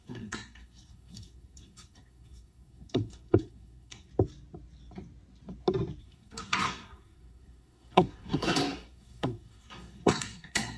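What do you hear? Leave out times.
Irregular metallic clicks, clinks and small knocks of a 1970 Z28 OEM Hurst shifter's small plated steel parts being handled and fitted together by hand, with short quiet gaps between them.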